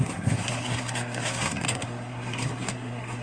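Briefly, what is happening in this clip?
Plastic bags and paper wrapping crinkling and rustling in the hands, an irregular run of crackles, over a steady low hum.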